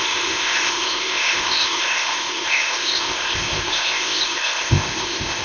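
Cordless drill running at a steady pitch with its bit grinding into a drywall ceiling, wiggled around to widen a quarter-inch hole. It stops suddenly near the end.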